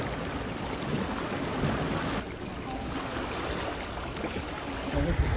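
Sea water lapping and washing around a kayak and nearby rocks, a steady wash of water noise. Wind buffets the microphone near the end.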